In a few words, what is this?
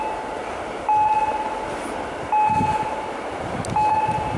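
crossing bell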